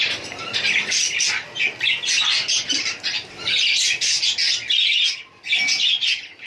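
Indian ringneck parakeets squawking: a rapid run of harsh, loud calls with a brief break about five seconds in.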